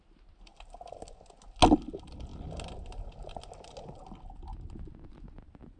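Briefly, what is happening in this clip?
A speargun fired underwater.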